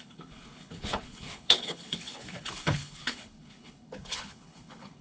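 Scattered light knocks, clicks and rubbing from the sections of an upholstered reclining loveseat being pushed and fitted together by hand, with a couple of sharper knocks about two and three seconds in.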